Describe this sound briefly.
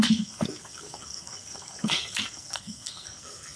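Close-miked eating by hand: scattered short mouth smacks, chewing and soft clicks as rice and curry are mixed and eaten.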